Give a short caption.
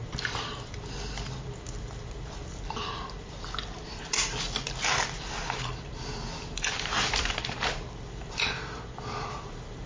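Soft handling and eating noises from picking apart a smoked mackerel: scattered rustles and smacks.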